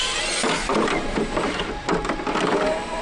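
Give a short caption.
Plastic body shell of a Traxxas X-Maxx RC monster truck being lowered onto the chassis and pressed into place: a string of hollow plastic knocks and clicks.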